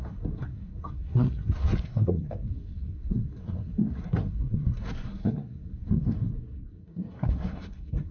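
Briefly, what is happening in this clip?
Water lapping and slapping against the hull of a small open boat drifting on the sea, with wind rumbling on the microphone.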